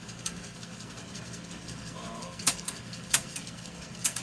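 Addressograph metal-plate embossing machine running: its electric motor and spinning selector arm give a steady hum, with a handful of light, sharp clicks spaced through it.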